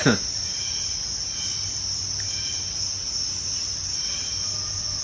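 Steady insect chorus, a continuous high trill with faint short chirps recurring about once a second. A brief bit of voice comes right at the start.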